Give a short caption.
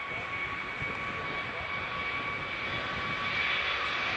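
Jet airliner engines running.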